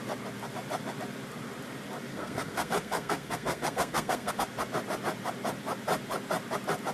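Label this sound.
paintbrush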